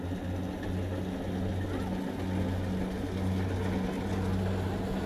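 Tracked rice combine harvester's diesel engine running steadily under load as it cuts through the standing rice, a continuous low hum.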